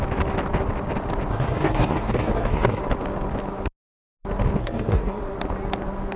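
Honda NX Falcon motorcycle's single-cylinder engine running at a steady speed while riding, with wind buffeting the microphone and a few sharp clicks. The sound drops out for half a second about three and a half seconds in, then carries on.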